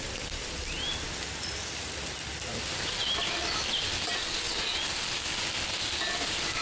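Butter sizzling in a cast-iron skillet with garlic, sage and thyme, then sliced porcini mushrooms frying in it as they are laid in and turned by hand. The sizzle is faint and grows a little louder about two and a half seconds in.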